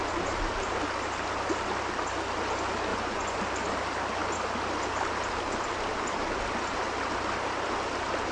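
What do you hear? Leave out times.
Trout stream water flowing, a steady rushing that does not change.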